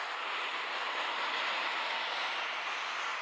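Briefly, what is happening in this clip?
Airbus A320's two CFM56 turbofan engines running at taxi power as the airliner rolls slowly past, a steady rushing noise.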